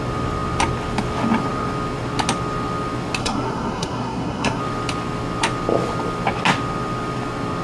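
A dozen or so sharp computer mouse clicks at uneven intervals, the loudest near the end, over a faint steady tone.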